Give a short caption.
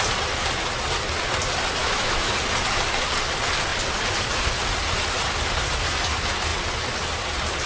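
Steady rain falling in a thunderstorm.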